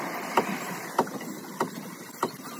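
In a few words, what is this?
boat ride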